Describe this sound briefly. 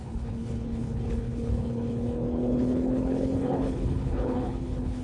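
2023 BMW M3 Competition's twin-turbo inline-six under hard acceleration on track. Its pitch climbs through each gear and drops sharply at each upshift, several times over.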